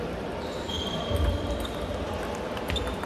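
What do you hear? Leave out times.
Table tennis balls clicking off bats and tables at irregular moments, over the steady background noise of a large hall with many matches being played.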